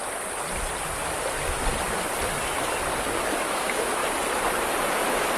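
A river rushing over rocks: steady running-water noise.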